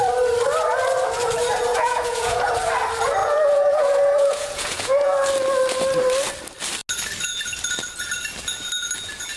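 A pack of white scent hounds baying, several voices overlapping in long drawn-out cries as they work the scent of game during a rapproché. About six and a half seconds in there is an abrupt break, and the baying goes on fainter.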